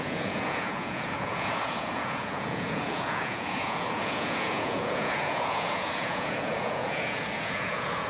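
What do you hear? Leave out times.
AV-8B Harrier jump jet's Rolls-Royce Pegasus vectored-thrust turbofan running at high power while the jet lifts off and holds a hover.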